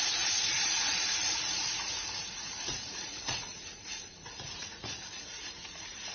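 Water poured into hot oil-toasted flour and semolina in a stainless steel pot sizzles loudly and dies away over a few seconds as the liquid cools the pan. A few light clinks of a spoon against the pot come midway.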